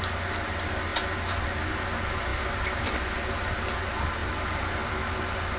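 A few small, crisp crunches as a cream-filled cinnamon cereal piece is bitten in half and chewed, the clearest about half a second in, over a steady low hum.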